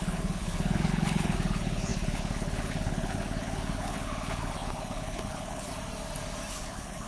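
A motor engine running with a low, fast-pulsing rumble, loudest about a second in and then fading away.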